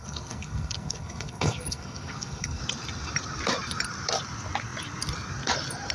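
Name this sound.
clicks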